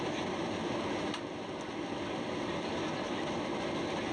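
Steady cabin noise of a Boeing 737-800 in flight, the CFM56-7B engines and the airflow making an even rushing sound inside the cabin. A single sharp click comes about a second in, after which the noise is slightly quieter for a moment.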